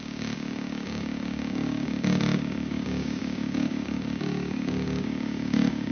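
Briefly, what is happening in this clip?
Audio signal played through a one-transistor DIY resonant low-pass filter, coming out as a steady, bass-heavy low drone with scattered clicks while the filter's knob is turned.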